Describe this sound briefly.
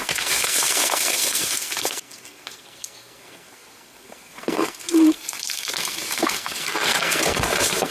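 Loose dirt, leaves and small stones being scraped and thrown off a rocky floor by hand, with stones clattering.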